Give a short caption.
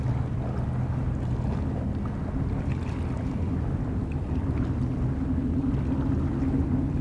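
Steady low hum of an unseen boat engine out on the lagoon, over wind on the microphone and small waves lapping.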